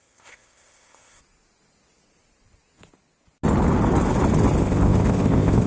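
Loud wind rush across the phone's microphone while riding on a motorcycle, the bike running underneath; it starts abruptly about three and a half seconds in, after a near-quiet stretch with two faint clicks.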